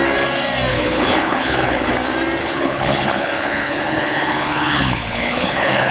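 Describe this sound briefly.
Aeolus 50 nitro RC helicopter in aerobatic flight.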